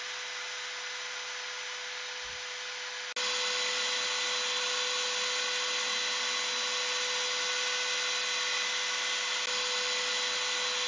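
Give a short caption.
Makita compact router spindle on a MillRight Carve King 2 CNC, running at full speed with a steady high whine.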